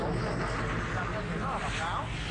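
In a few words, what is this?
speech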